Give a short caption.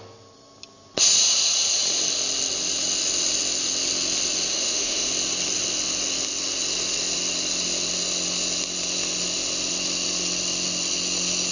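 xTool MetalFab 1200 W handheld laser welder running a long continuous weld on sheet-steel car body panel.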